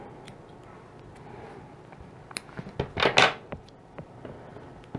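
Hands handling a crocheted doily and thread on a wooden table: light rustling and scattered small clicks, with a louder clatter and rustle about three seconds in as small metal embroidery scissors are set down.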